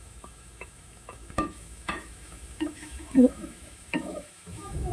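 Wooden spatula scraping and stirring in a frying pan, giving scattered light clicks and knocks of wood on the pan and plate as pork, onion, garlic and ginger are sautéed in rendered pork fat, over a faint sizzle.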